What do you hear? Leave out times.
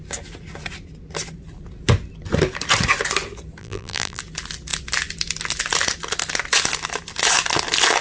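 Foil hockey card pack being torn open and crinkled in the hands.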